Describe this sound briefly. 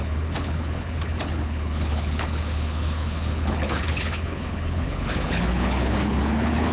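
Automated side-loader garbage truck at work: its engine revs up and settles as the hydraulic arm lifts a cart and empties it into the hopper.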